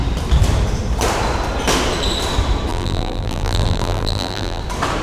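Badminton rackets hitting the shuttlecock: three sharp cracks, echoing in a large sports hall. Short high squeaks of shoes on the court floor come between the second and third hits, and low thumps come near the start.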